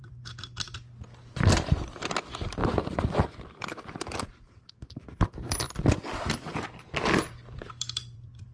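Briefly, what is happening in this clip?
Metal hand tools and sockets clinking and rattling while being picked out of a zippered tool bag, in several short bursts of clattering handling.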